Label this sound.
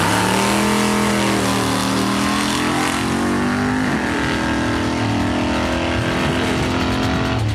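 race car engine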